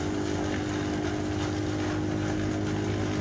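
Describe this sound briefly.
Bandit Intimidator 12XP wood chipper with its 120 hp Cat diesel engine running, a loud steady drone, as pine brush is fed into it and chipped.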